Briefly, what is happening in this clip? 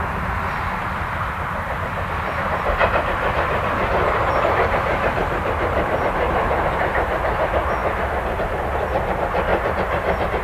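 Steam locomotive hauling a train, its exhaust chuffing in a quick, steady rhythm that grows louder as it approaches.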